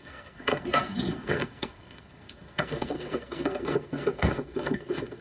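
A few sharp knocks from handling the metal case of a hot-air rework station, then, from about two and a half seconds in, the scratchy grinding of a screwdriver turning a screw out of the case.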